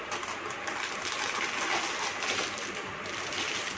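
Soft clicks and rustling from handling a boxed jewellery set and its plastic box.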